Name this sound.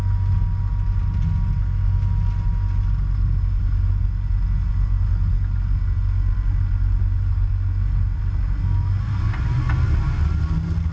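airplane engine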